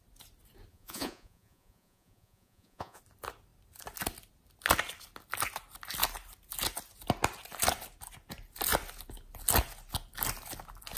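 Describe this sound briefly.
Hands squishing and folding thick slime, making irregular wet crackling and popping clicks.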